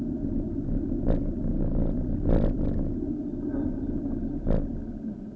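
Steady low rumble of street traffic and wind on a bicycle-mounted camera's microphone while riding, with four short, louder bursts of noise.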